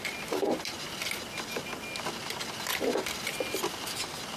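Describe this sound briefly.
Plastic parts of a Transformers Generations Jetfire action figure clicking and rattling as they are twisted and folded by hand. The clicks are scattered.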